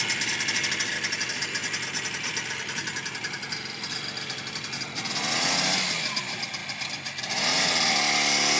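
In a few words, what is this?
motorcycle engine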